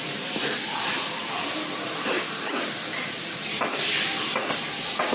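A child sniffing at close range: a series of about seven short, sharp sniffs, the louder ones coming in the second half, over a steady background hiss.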